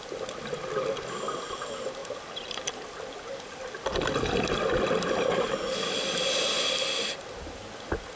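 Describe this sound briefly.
Scuba regulator heard underwater.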